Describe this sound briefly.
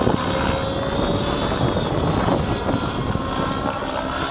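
Align T-Rex 700 nitro RC helicopter in 3D flight: its two-stroke glow engine and spinning rotor blades running, the pitch rising and falling again and again as it manoeuvres.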